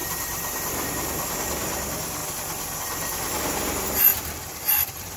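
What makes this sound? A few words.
truck engine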